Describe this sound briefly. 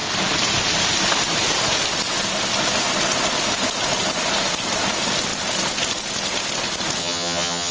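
Heavy thunderstorm rain pouring steadily.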